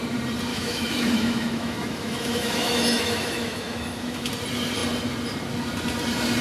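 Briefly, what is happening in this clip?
Double-stack intermodal freight train rolling past at close range: a steady loud rumble of the well cars' wheels on the rails, broken by repeated clicks as the wheels pass over the track. A wavering high-pitched wheel squeal rises and falls at times.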